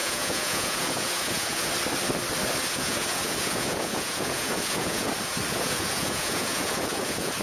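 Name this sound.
moving boat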